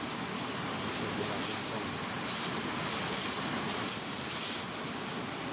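Thin plastic bags crinkling and rustling in bursts as they are handled, over a steady rushing noise.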